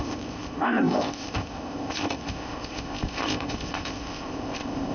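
Two bull elk fighting: one gives a short bellowing call about a second in, then several sharp clacks as their antlers knock together.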